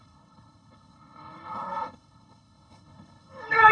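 A cow mooing: a faint rising-and-falling moo about one and a half seconds in, then a loud, long, steady moo starting near the end.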